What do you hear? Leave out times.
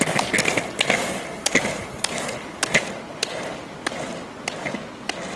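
Roller-skiing start: ski pole tips clicking sharply on asphalt as the skier double-poles away, over the roll of the roller-ski wheels.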